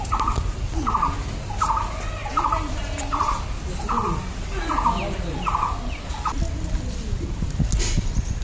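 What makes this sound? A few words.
bird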